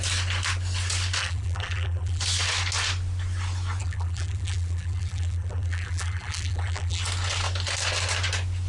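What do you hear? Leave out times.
Thin Bible pages being leafed through by hand, rustling in irregular bursts as the pages are turned to find a passage. A steady low hum runs underneath.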